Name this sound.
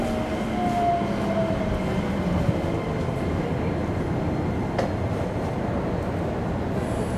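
train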